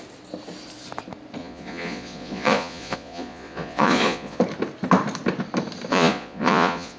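Hard plastic toy-car wheel being worked onto a metal axle and against the plastic body of a ride-on car: a series of short knocks and scrapes, the loudest two near the end.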